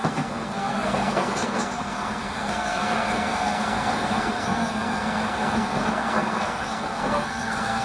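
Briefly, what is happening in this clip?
JR East 209 series (500-subseries) electric train's GTO-thyristor VVVF inverter and traction motors under way, heard from inside a motor car: several steady whining tones, the highest rising slowly, over the rumble of wheels on rail.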